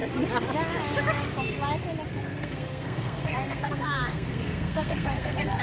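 Women talking, with a steady low rumble of street traffic underneath.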